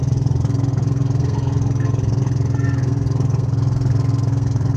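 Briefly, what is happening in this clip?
Boat engines running steadily under way, loud with a rapid pulsing beat.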